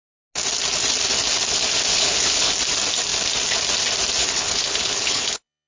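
Recorded sound of steady rain: an even hiss of falling rain with fine patter. It starts abruptly about half a second in and cuts off sharply near the end.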